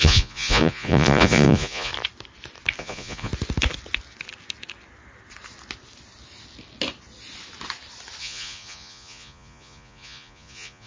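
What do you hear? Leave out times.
Plastic packaging and tissue paper being handled: rustling, crinkling and tearing, with scattered clicks and knocks.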